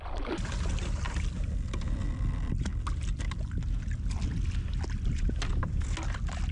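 Wind rumbling on the microphone over a run of short sharp splashes and clicks as a hooked fish thrashes at the surface beside a kayak, with the landing net going into the water near the end.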